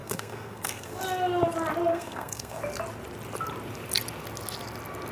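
Wet squishing and clicking of fingers kneading boiled rice with dal on a steel plate, with mouth smacks near the end as a handful is eaten. A short hum-like voice sound comes about a second in.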